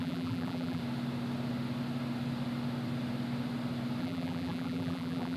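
Steady low mechanical hum with an even hiss, unchanging throughout, like a running appliance or air-handling unit in a small room.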